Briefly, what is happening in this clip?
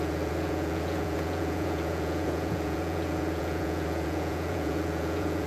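Engine running steadily at an even speed, a constant drone with a few faint clicks.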